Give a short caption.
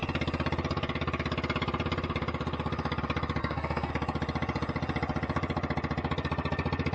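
A motorised outrigger boat's (bangka) engine runs steadily while trolling, a fast, even pulse that holds the same speed throughout.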